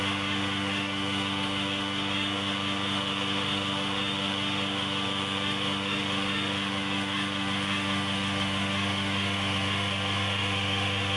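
Troy-Bilt push mower's 190 cc Briggs & Stratton single-cylinder engine running steadily, with no change in speed.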